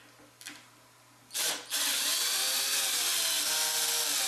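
Cordless drill-driver unscrewing a subwoofer driver's mounting screw. A short loud knock comes about one and a half seconds in, then the motor runs steadily from about two seconds in, its whine wavering slightly in pitch as the screw backs out.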